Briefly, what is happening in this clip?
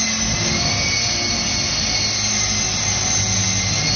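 Jet engine of a jet-powered semi truck running steadily while the truck sits on the drag-strip starting line: a loud high turbine whine that wavers slightly in pitch, over a steady low rumble.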